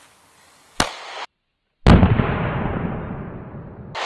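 A 9mm pistol shot about a second in, a sharp crack with a short tail that cuts off. Just after two seconds comes a much louder shot, heard up close, that fades away slowly over the following two seconds.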